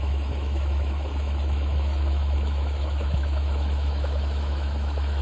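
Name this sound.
stream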